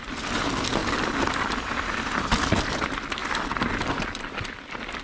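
Mountain bike rolling over a rocky dirt trail: tyres crunching on gravel and rock, with a steady run of rattles and clicks from the bike.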